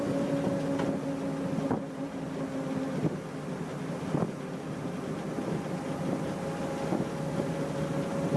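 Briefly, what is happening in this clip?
1928 Graham Brothers screenside delivery truck driving, heard from inside its open cab: the engine and drivetrain run with a steady hum, with wind noise and occasional light knocks and rattles.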